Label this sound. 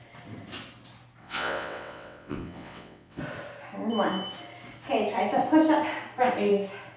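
footsteps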